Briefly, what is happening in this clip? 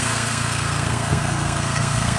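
Gas-engine pressure washer running steadily, its small engine humming under the hiss of the water spray.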